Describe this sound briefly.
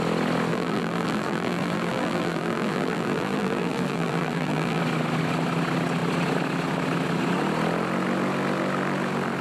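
Ultralight airplane's propeller engine running steadily at low taxi power, over a wide rushing hiss.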